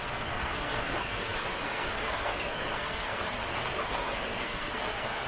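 Shallow creek water running and trickling over rocks, a steady rush of water.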